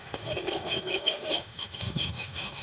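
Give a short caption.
Beaten eggs sizzling in hot oil in a metal kadai (wok) while a metal spatula stirs and scrapes them against the pan.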